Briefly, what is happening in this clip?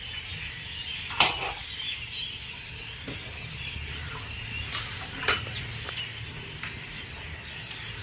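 Large-batch cooking.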